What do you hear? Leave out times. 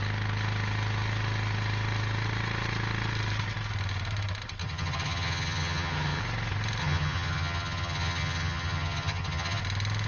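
Kawasaki Bayou 220 ATV's single-cylinder four-stroke engine running steadily after starting on the electric starter.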